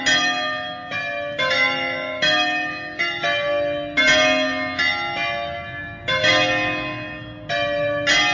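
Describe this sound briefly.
Four 1928 Angelo Bianchi bronze church bells, tuned C, D, E-flat and F, ringing a full-swing Ambrosian peal (distesa) on their wheels.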